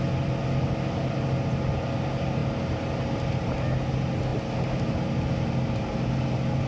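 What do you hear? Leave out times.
Motorboat engine running steadily at towing speed, a constant hum under the rushing water of the wake.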